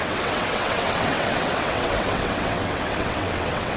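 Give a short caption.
A rushing wash of noise like surf or running water, starting faint and building gradually.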